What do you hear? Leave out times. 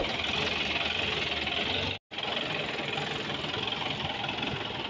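Kubota M9540 tractor's diesel engine running steadily at idle.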